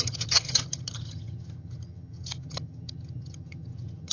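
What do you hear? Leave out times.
Thin clear plastic wrap being picked and peeled off a hard plastic capsule ball, crinkling and crackling in short irregular spells.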